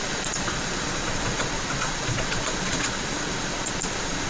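A few light, unevenly spaced clicks from a computer keyboard and mouse as numbers are typed into fields, over a steady background hiss.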